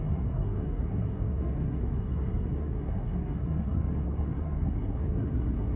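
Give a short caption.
Steady low rumble of a car driving through a road tunnel, heard from inside the cabin: engine and tyre noise with the tunnel's road roar.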